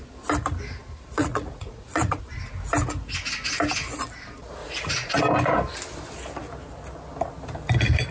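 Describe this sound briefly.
Chef's knife slicing through sticks of chewy rice cake (garaetteok) on a wooden cutting board.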